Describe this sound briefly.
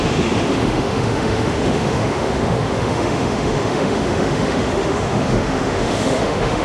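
Steady rush of a small stream's water running over rocks and pouring over a low dam spillway.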